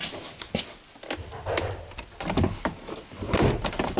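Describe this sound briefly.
VW Passat B6 interior door trim panel being pressed and knocked into place by hand: irregular thuds, knocks and clicks of plastic against the door.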